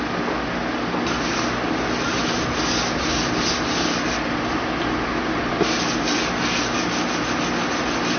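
Hand sanding a forged W2 steel knife blade with sandpaper on a block: faint, quick back-and-forth rasping strokes, about three a second, in two runs with a short pause between.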